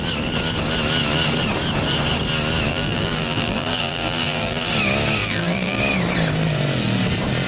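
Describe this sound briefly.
Small engine of a CY50 mini cultivator running hard under load as its rotary tines dig deep into soil, with a steady high whine over the engine note.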